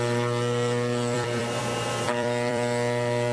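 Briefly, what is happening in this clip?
CNC gasket cutter's pneumatic oscillating knife running as it cuts graphite gasket sheet: a steady hum with many overtones.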